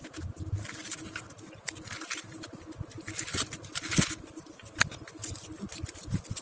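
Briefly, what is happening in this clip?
Slime being squished and poked by hand in a plastic cup, giving irregular small sticky pops and clicks.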